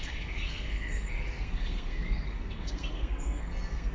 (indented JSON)
{
  "title": "Brno, Lužánky - park ambience",
  "date": "2021-04-14 04:30:00",
  "description": "04:30 Brno, Lužánky park\nSoundscapes of the Anthropocene\n(remote microphone: AOM5024/ IQAudio/ RasPi2)",
  "latitude": "49.20",
  "longitude": "16.61",
  "altitude": "213",
  "timezone": "Europe/Prague"
}